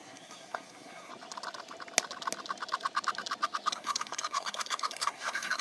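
Steel spoon stirring and scraping thick mustard paste through a wire-mesh strainer: a rapid, even run of scratchy ticks, about eight a second, starting about one and a half seconds in.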